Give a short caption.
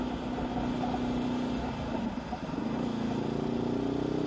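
Honda CB500X's 471 cc parallel-twin engine through a Mivv Suono aftermarket exhaust, heard from the saddle while riding.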